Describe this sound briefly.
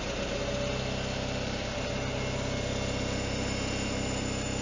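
Simplicity garden tractor engine catching on a cold start, choked and at half throttle.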